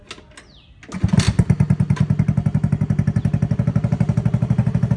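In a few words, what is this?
scooter exhaust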